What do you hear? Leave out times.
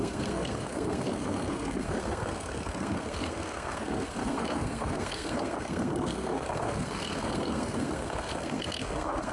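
Brompton folding bicycle rolling along a paved road: steady tyre and road noise with occasional clicks from the bike.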